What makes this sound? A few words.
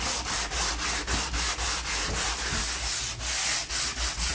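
sanding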